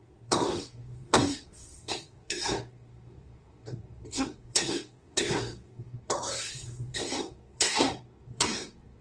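Kitchen utensils and dishes being handled at a counter: about a dozen short, irregular scrapes and clatters.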